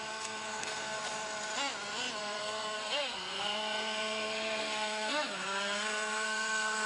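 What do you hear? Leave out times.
Small nitro glow engine of a Traxxas T-Maxx RC monster truck running with a high, steady buzzing note.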